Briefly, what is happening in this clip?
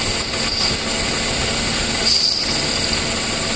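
Metal lathe running steadily, spinning a pool cue shaft in its chuck, with scattered clicks throughout.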